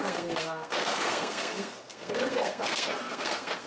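Brown paper grocery bags rustling and crinkling as groceries are pulled out and set down on the counter, with several people talking over it.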